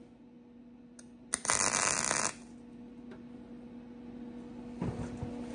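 A MIG welder arc crackling in one short burst of about a second, a tack weld on a fender nut in sheet steel. The wire is burning without shielding gas because the gas has run out. A steady low electrical hum runs underneath.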